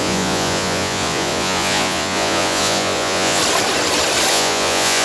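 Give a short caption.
Steady rush of flowing water inside a concrete culvert tunnel, with occasional footsteps on the wet floor.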